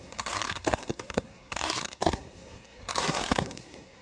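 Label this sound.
fireworks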